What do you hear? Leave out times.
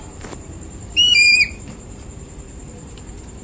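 Black kite calling.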